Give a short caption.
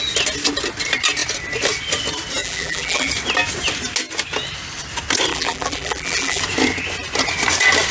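Sheet-metal panels of a small folding wood stove clinking and rattling as they are fitted together and pinned by hand: a string of sharp metallic clicks, some with a short ring.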